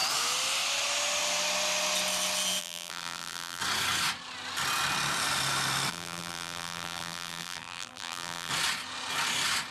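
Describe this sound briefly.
Angle grinder with a thick cutoff disc spinning up and grinding down fresh welds on a steel patch panel, in several long passes with short breaks.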